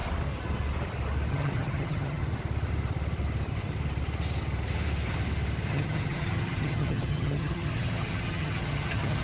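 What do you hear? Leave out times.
Steady low engine rumble and road and wind noise from a vehicle moving through traffic.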